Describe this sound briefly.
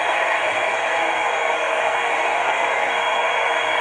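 Revlon One-Step hair dryer and volumizer (a hot-air brush) running steadily: a continuous rush of blown air with a fan-motor whine.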